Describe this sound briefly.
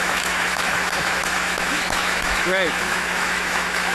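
Audience applauding.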